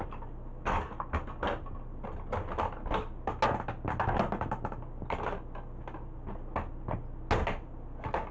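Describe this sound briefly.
Cowboy boots stomping and grinding on a plastic toy tow truck, its plastic cracking, snapping and crunching in a long run of sharp irregular cracks.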